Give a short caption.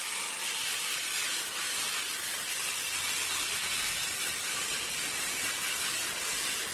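Handheld angle grinder with an abrasive disc sanding and shaping carved hardwood.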